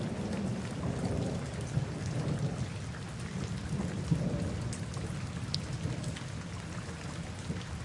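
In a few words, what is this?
thunderstorm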